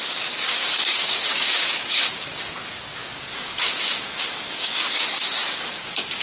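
Pet rats moving about a wire cage: scattered light scratching and rustling, in short irregular bursts.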